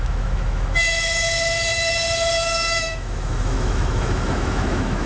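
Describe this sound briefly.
A T679.1 'Sergej' diesel locomotive passes close by hauling coaches.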